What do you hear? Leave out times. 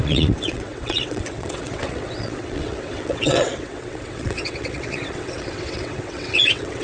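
Budgerigars chirping in short, scattered calls.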